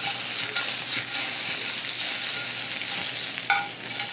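Head-on shrimp sizzling in hot oil in a stainless sauté pan during a quick flash-sear, with metal tongs turning them. There are a few light clicks, and a sharper ringing clink of the tongs against the pan near the end.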